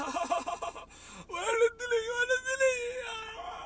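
A man laughing hard: quick broken bursts of laughter, then from about one and a half seconds in one long high-pitched held laugh lasting about two seconds.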